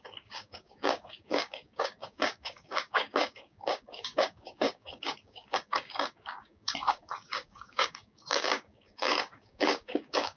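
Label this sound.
chewing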